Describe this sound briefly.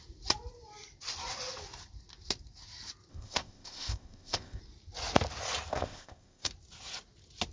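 Irregular scraping and rubbing strokes, with many sharp clicks and knocks between them, of hands working with tools or materials.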